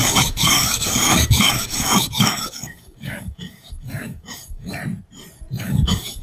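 Kitchen knife being sharpened on a whetstone: rapid back-and-forth rasping strokes of steel on stone, about three a second. About two and a half seconds in, the strokes turn much fainter but keep their rhythm.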